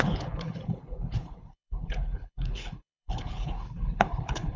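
Handling of trading cards: soft rustling and sliding with small clicks and a few sharp ticks, cutting to dead silence for brief moments.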